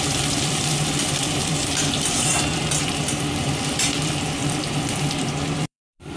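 Chopped onions sizzling as they fry in mustard oil in a metal kadai, with a metal spatula scraping and clicking against the pan now and then. The sound cuts out briefly about five and a half seconds in.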